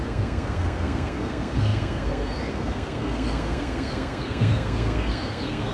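Wind rumbling on the microphone, with small birds chirping in short rising and falling notes.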